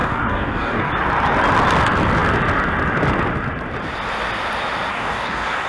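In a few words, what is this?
wind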